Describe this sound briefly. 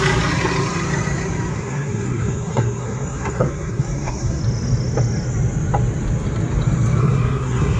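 Steady low rumble of a slow ride in an open vehicle on a paved road.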